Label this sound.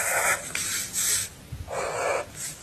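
pen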